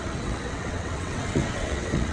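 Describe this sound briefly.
White leather sneakers knocking and scuffing softly against a footrest and wooden floor as sock feet slip in and out of them: a handful of short taps.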